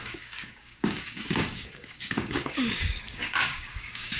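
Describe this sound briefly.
Handling noise from a plastic food tub being carried and set down on a wooden floor: a run of knocks, bumps and rustles, with a few short pitched sounds mixed in.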